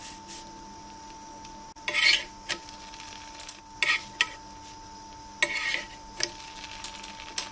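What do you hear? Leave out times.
A roti being handled on a hot, dry pan.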